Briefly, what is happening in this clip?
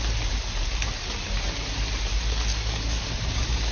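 Steady outdoor noise.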